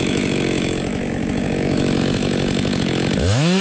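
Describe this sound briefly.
Stihl MS 462 C-M two-stroke chainsaw sawing through spruce at full throttle. The engine note rises and falls as the throttle is eased and opened again between cuts.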